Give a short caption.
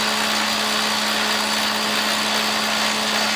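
Truck-mounted borewell drilling rig running steadily while drilling, with compressed air blowing the rock cuttings out of the bore as dust: a continuous rushing noise over a steady low hum.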